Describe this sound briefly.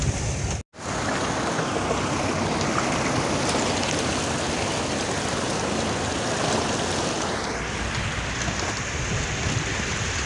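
Jeep driving over a rough rocky off-road track, heard from inside the cab: a steady rumble and rushing noise of engine, tyres and rattling body.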